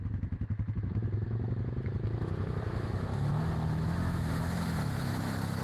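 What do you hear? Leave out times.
ATV engine running hard under load as the quad churns through deep mud and water, its wheels spinning and throwing mud.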